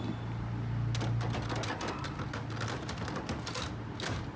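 A Canon 337 toner cartridge being pushed into a Canon imageCLASS laser printer: a run of plastic clicks and knocks, the loudest near the end. Under them a low steady hum starts at once and stops about three seconds in.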